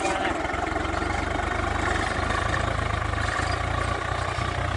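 A diesel farm tractor engine running steadily under load as it pulls a plough through the soil.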